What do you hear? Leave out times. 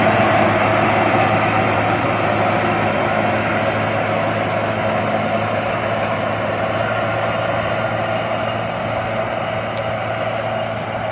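YTO 1604 tractor's diesel engine running steadily under load as it pulls a tillage implement through stubble.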